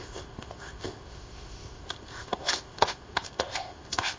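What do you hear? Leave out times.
Metal spoon clicking and scraping against a bowl of rice.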